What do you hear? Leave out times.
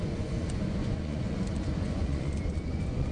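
An airliner's jet engines, heard from inside the cabin, make a steady loud rumble as the plane rolls along the runway for takeoff.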